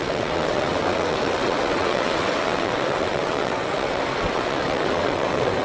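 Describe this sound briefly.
Steady wash of sea surf breaking into a sandy cove, mixed with wind on the microphone.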